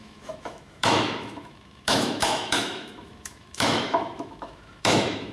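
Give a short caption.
Wood chisel driven into a timber with quick repeated blows, in short bursts of a few strikes with brief pauses between, chopping out waste at a marked line beside a mortise.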